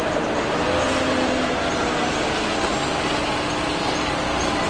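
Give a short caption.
Hidromek HMK 640 wheel loader's diesel engine running as the machine drives forward with a full bucket. A steady whine sits under engine tones that rise and fall with the throttle.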